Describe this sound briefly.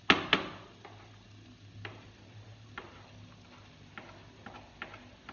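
Wooden spatula knocking and scraping on a cutting board as chopped vegetables are pushed off into a frying pan.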